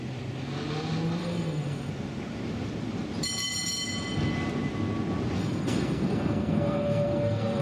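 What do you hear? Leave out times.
San Francisco cable car running along its rails, a steady heavy rumble and clatter of wheels and running gear.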